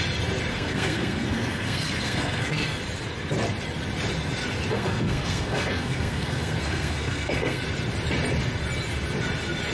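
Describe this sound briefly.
Train wheels running over rail joints: a steady rumble broken by sharp, irregularly spaced clacks.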